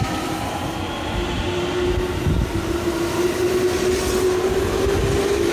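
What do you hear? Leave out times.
JR Central 313 series and 211 series electric train pulling out of a station and accelerating past. Its traction motors whine in several tones that rise slowly in pitch, over a low rumble and scattered knocks from the wheels on the track.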